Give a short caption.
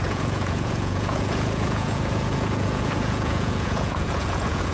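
A small motorbike engine running steadily as it rides over a rough dirt road, with wind on the microphone and a few light knocks from the bumps.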